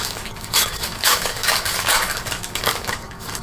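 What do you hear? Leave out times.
Foil wrapper of a trading-card pack crinkling and tearing as it is ripped open by hand.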